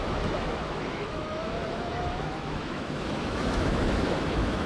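Steady wash of small surf breaking on a sandy beach, mixed with wind rumbling on the microphone.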